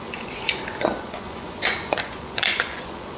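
Handheld plastic lime squeezer pressing lime halves over a glass measuring cup: about six short clicks and taps, spaced irregularly.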